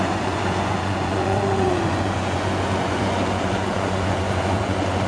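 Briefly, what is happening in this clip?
Sumo Crown rice combine harvester running steadily under load, its engine hum and threshing machinery constant.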